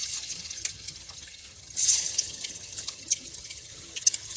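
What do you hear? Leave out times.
Batter-coated potato wedges dropped one at a time into hot oil in an iron kadai. Each one sets off a surge of sizzling that dies down, with scattered crackles and pops.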